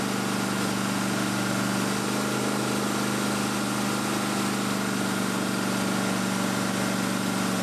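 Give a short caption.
Engine of a 1970s fiberglass jet boat running hard.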